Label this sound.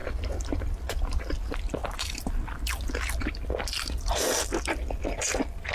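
eating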